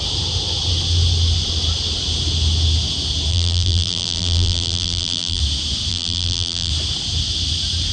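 Steady high-pitched insect buzz, like cicadas or crickets in bushland, over an uneven low rumble, with one sharp click just after the start.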